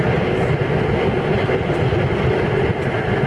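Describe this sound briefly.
Steady rumble and rushing noise inside the cabin of a Tokaido Shinkansen bullet train travelling at speed, with a faint steady high whine.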